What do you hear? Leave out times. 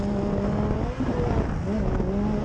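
Yamaha YXZ1000R's three-cylinder engine under race load, heard from the driver's seat: the engine note climbs and falls over and over as the driver accelerates and lifts through the turns.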